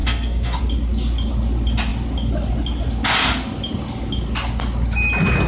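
Stopped JR Kyushu BEC819 battery-electric train: a steady low hum with short high beeps about twice a second, a loud hiss about three seconds in as the doors open, and a steady high tone near the end before the sound cuts off abruptly.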